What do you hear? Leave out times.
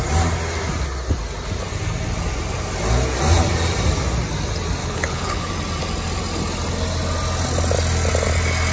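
Ford Maverick's 2.0L EcoBoost turbocharged four-cylinder idling steadily just after a cold start, a low even hum.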